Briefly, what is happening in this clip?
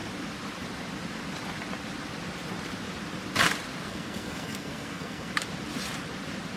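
Steady hiss of forest ambience with a few sharp strikes of a hand tool into ground vegetation.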